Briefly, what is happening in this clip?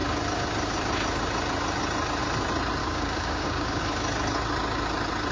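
A few knocks.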